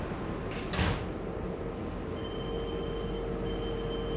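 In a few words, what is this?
subway door chime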